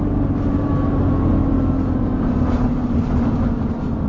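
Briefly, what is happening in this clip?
Dennis Dart SLF bus heard from on board while under way, its diesel engine worked hard, with a hoover-like whine above the engine drone. The engine's pitch falls and rises several times as the bus slows and pulls away again, over road and body noise.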